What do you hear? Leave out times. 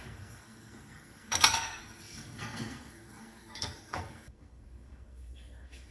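Dishes being washed and handled at a kitchen sink.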